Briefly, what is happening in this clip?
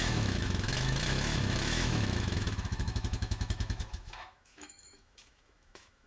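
Honda Rancher 350's single-cylinder four-stroke engine idling with a steady, even thump through its stock exhaust, shortly after a cold start.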